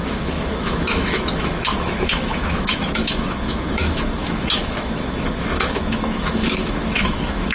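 Eating sounds: chewing, with about a dozen sharp, irregular clicks and taps of thin metal chopsticks against a plate as pickled perilla leaves are picked up.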